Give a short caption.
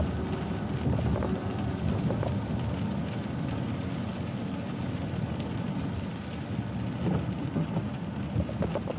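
A car driving in steady rain: rain striking the car and wet-road noise make a continuous low rumble, with many short sharp taps scattered through it.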